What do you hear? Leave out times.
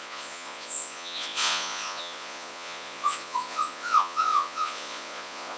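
Five-week-old Tervueren puppies giving a few short whimpers and yips while they play, with scattered sharp knocks and clatters of loose wooden boards on paving as they climb and step on them.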